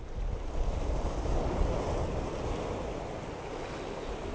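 Sea surf washing over shore rocks, with wind buffeting the microphone. The wash swells about a second in and eases a little toward the end.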